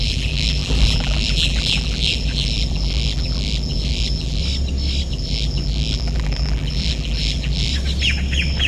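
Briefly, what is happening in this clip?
Several wild birds chirping and calling over an evenly pulsing high note.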